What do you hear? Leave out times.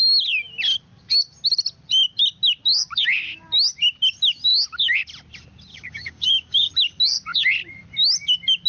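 Oriental magpie-robin (kacer) singing loudly and rapidly.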